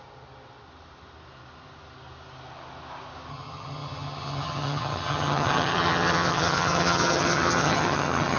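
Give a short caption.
EMD WDP-4 diesel locomotive.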